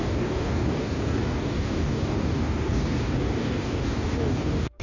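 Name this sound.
waterfall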